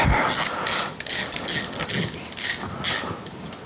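Hand socket ratchet clicking in several short runs as it backs out the bolts holding an outboard's water pump housing, after a brief low thump near the start.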